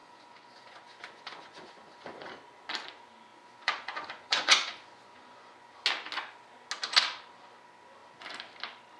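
Loose metal washers and nuts clinking and clicking as they are handled, picked from a pile and set onto bolts: irregular sharp clicks and short jingling rattles, loudest about four and a half seconds in and again a little after seven. A faint steady hum sits underneath.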